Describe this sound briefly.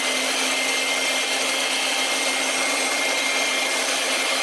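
Bench drill press switched on with a sudden start, running steadily as its twist bit drills through stacked steel plates.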